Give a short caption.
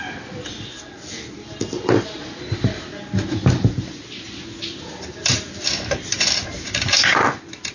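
Clicks, clinks and knocks of a hex key and metal parts on a DeWalt DW5200 gasoline chainsaw as the bar nuts are undone and the guide bar is fitted onto the bar studs. A few louder, sharp knocks are spread through.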